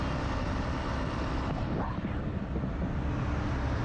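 Wind rushing over the microphone of a motorcycle moving at about 40 km/h, with the bike's engine running beneath it, and a short rising tone about two seconds in.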